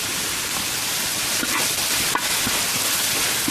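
Chopped onions, ginger, garlic and spice powders frying in oil in a large metal pan: a steady sizzle, with a few sharp clicks of a metal ladle against the pan near the middle.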